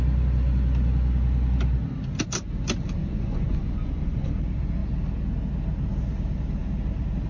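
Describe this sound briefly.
Tractor engine running steadily.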